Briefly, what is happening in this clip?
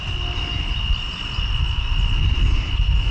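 Steady, high-pitched insect chorus.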